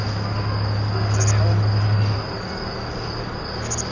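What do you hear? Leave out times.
Insects calling in the woods: a steady high trill.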